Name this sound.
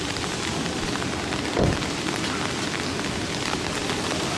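rain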